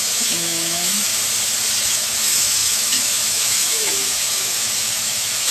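Marinated beef slices frying in a hot aluminium wok: a steady sizzle. A short low hum of a voice comes about a second in.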